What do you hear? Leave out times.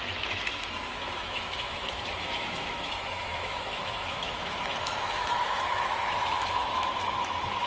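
H0-scale model train running along the layout track: a steady whirring of its motor and wheels with a thin whine through it and scattered small clicks.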